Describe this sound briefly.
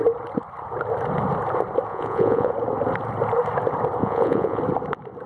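Underwater ambience picked up by a camera held below the surface: a muffled, steady rushing and gurgling of water with scattered faint clicks.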